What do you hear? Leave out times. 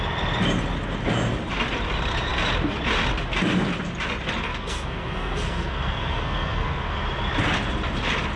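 Diesel engine of a 1984 Peterbilt cabover semi idling steadily.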